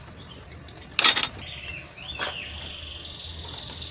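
Handling noise from assembling a portable rack of metal rods and pink panels: a knock, then a loud brief rustle-clatter about a second in as a panel and rod are picked up. From about two seconds in, a high, steady chirping trill carries on in the background.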